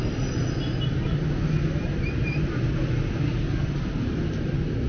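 Steady low rumble of city street traffic, with motorcycles and cars passing on the road.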